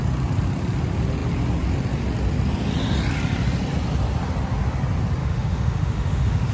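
Busy city street traffic: a steady low rumble of road vehicles, with no single vehicle standing out.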